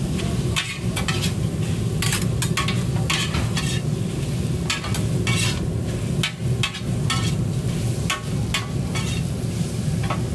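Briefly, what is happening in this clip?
Spicy pork gopchang and vegetables sizzling on a hot flat steel griddle, with a long metal spatula scraping and clanking against the plate many times at an irregular pace as the food is tossed.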